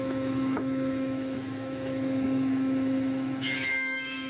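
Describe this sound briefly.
Four-sided planer (moulder) running with a steady, loud machine hum.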